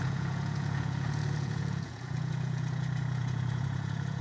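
Engine of a small L1-20 compact tractor running steadily while it drives a rear-mounted mower through grass, with a brief drop in the sound a little over one and a half seconds in.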